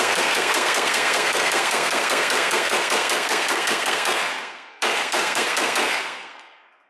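Compact 9mm carbine fired rapidly on an indoor range: a long, even string of shots at about four or five a second, a brief pause, then a few more shots. The reverberation dies away near the end.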